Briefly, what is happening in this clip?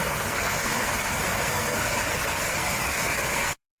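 Small creek running steadily, a faint even rush of water.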